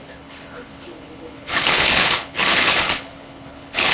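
A Lego Technic rover's electric motors and gear train running in short bursts, a fast rattling whir: one starts a little under two seconds in, a shorter one follows, and a third starts near the end.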